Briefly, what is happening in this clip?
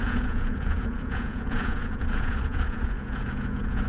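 2014 Ford Mustang GT's straight-piped 5.0-litre V8 exhaust droning at a steady cruise, its pitch nearly constant, with wind and road noise over it.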